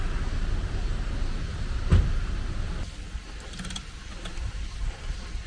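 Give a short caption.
Roadside traffic noise: a car passing on the road, with low rumble on the microphone.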